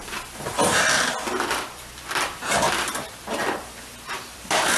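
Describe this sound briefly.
Rustling and knocking from someone handling loose sheets of paper and a drinking glass while sitting down.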